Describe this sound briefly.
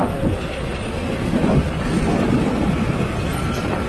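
Crawler loader driving past at close range: its diesel engine running under the clatter of its steel tracks.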